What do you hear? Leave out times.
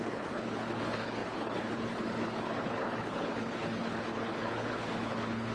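R32 subway train pulling out of an underground station.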